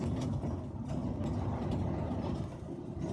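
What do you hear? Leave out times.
Steady low vehicle rumble with scattered sharp clicks and rattles.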